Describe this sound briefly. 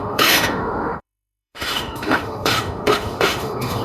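Steel spatula scraping and clinking against a metal kadai in quick, irregular strokes, stirring whole spices (bay leaves, fennel, cumin, black pepper) as they dry-roast without oil on a medium flame.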